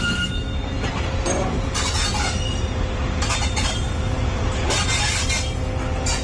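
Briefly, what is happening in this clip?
Pakistan Railways passenger coaches rolling slowly past into the platform. A steady low rumble of the wheels on the rails is joined by a continuous thin wheel squeal and scattered clicks.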